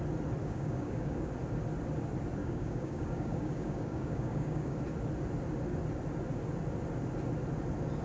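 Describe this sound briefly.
Airbus A380 turbofan engines and rushing airflow in cruise flight, heard from inside the passenger cabin: a steady, deep drone that does not change.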